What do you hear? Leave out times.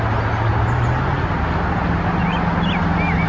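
Outdoor background of a steady low mechanical hum under a wash of noise.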